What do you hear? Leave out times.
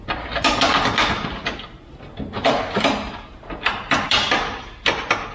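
Hand-tool work on the car's metal radiator support: irregular clinks, knocks and scrapes of fasteners and brackets being handled and fitted.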